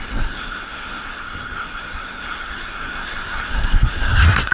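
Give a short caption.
Whitewater rapids rushing and splashing around a kayak's bow as it runs through a rapid.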